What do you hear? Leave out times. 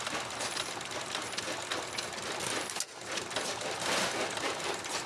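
Old stationary engines running with a fast, regular beat.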